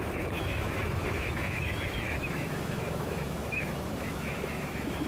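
A large flock of wild ducks calling on the water, many short overlapping calls and a few thin whistles, over a low rumble of wind noise.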